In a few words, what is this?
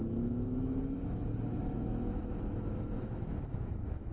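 motorcycle engine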